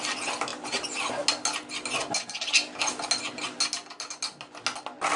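Metal spoon scraping and clinking irregularly against a metal karahi while stirring yogurt into mutton curry.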